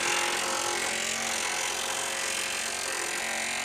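Handheld power tool running steadily at a constant speed, working at the spray-foam insulation on a steel bunker seam.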